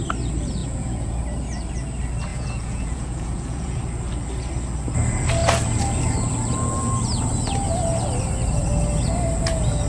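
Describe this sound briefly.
Marsh ambience.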